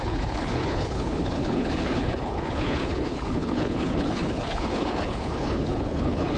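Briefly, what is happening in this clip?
Snowboard sliding and carving down groomed snow, the board scraping continuously, with wind rumbling on the microphone.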